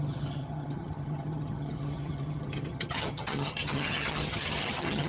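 Truck engine running steadily; from about three seconds in, a loud rattling clatter and rush of rocks sliding out of the tipping tray.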